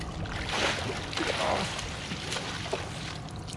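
Boat motor running steadily at trolling speed, with a burst of splashing about half a second in as a hooked Chinook salmon thrashes at the surface beside the boat.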